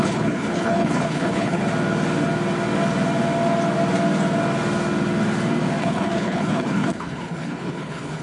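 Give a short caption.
Steady engine hum aboard a sailing catamaran, a mix of fixed tones over a noisy rumble.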